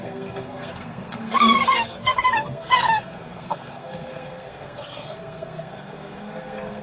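A domestic cat meowing three times about one and a half seconds in: one longer call, then two shorter ones close after.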